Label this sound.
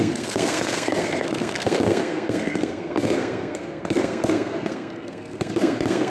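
fireworks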